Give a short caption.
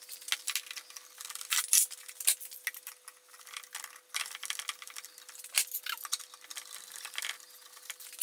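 Steel bar clamps and F-clamps being handled, slid and tightened on a glued-up panel of oak boards. Irregular metallic clinks and rattles mix with knocks of clamp jaws against the wood.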